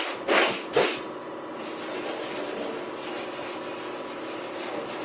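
Short loud hissing blasts from a compressed-air tool worked against the bare sheet-metal underbody of a car shell, three of them ending about a second in, then a quieter steady rubbing noise.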